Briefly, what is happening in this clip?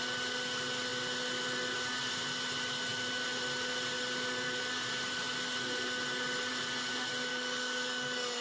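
CNC router spindle engraving a brass plate: a steady high-pitched machine whine over a hiss.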